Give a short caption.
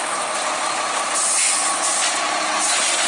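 Heavy diesel engine running steadily close by, with short bursts of hissing now and then.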